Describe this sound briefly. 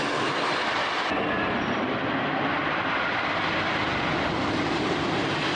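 Custom Coasters International wooden roller coaster train running along its track.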